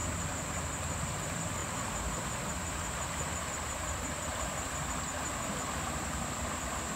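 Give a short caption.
Fast-flowing river running over shallow riffles: a constant, even rushing of water, with a thin, steady high-pitched whine above it.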